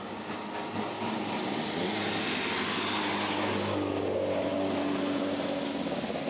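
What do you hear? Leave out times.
Modified rally car driving past slowly, its engine running steadily at low revs.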